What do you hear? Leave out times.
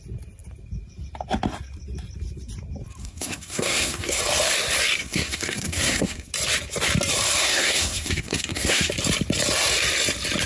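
Hand tossing spice-coated yam slices in an aluminium pot: a dense rustling, scraping clatter of slices against each other and the metal, full of small clicks.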